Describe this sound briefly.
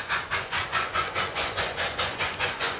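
Norfolk & Western 611, a Class J 4-8-4 steam locomotive, working hard as it pulls a passenger train away from a stop: a quick, even beat of exhaust chuffs with steam hissing.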